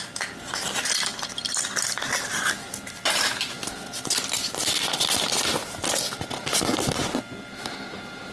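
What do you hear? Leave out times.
Kinder Surprise egg's foil wrapper and paper toy leaflet rustling, crinkling and tearing as they are handled, in bursts.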